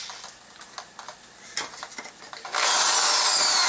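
Cordless drill driving a screw into plywood. A few light clicks come first. About two-thirds of the way in, the drill starts and runs, its whine slowly dropping in pitch as the screw goes in.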